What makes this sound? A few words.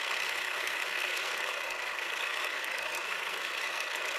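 lawnmower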